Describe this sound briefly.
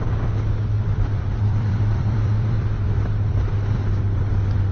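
Motorcycle engine running on the road, a steady low drone with wind rush. Its pitch shifts several times as the speed changes.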